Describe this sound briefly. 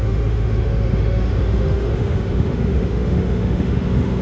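Peterbilt 379 semi truck's diesel engine running under way, heard from inside the cab as a steady, loud low rumble, with a faint tone slowly rising in pitch as it pulls.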